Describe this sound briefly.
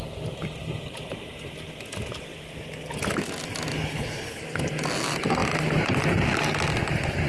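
Fishing reel being cranked as a hooked fish is fought from a boat.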